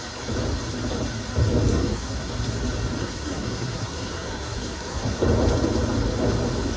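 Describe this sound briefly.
Steady rain, an even hiss of drops.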